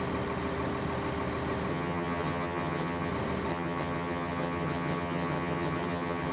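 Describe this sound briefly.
The Cummins ISC inline-six diesel of a 1999 NovaBus RTS transit bus, heard from inside the bus, running at a steady, unchanging pitch.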